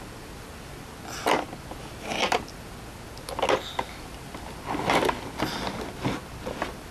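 Plastic shape-sorter blocks knocking and clicking against the hard plastic lid and bucket as a triangle block is worked into its slot: about six separate sharp clacks, spaced a second or so apart, the sharpest about three and a half seconds in.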